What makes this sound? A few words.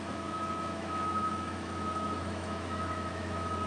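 reversing alarm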